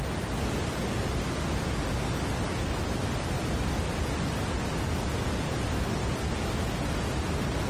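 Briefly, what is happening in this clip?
Steady, unchanging pink noise: an even rushing hiss, fuller in the low end and softer toward the top.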